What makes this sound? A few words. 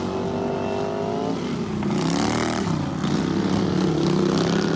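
lawn mower engine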